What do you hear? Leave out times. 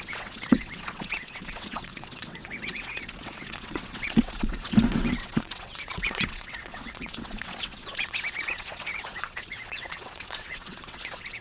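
A group of domestic ducklings peeping in short, high calls while they dabble for food in a muddy puddle. Steady small wet clicks and slurps come from their bills working the water and mud.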